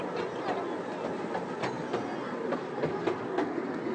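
Miniature ride-on train running along narrow-gauge track, its wheels clicking irregularly over the rail joints, the clicks coming more often in the second half.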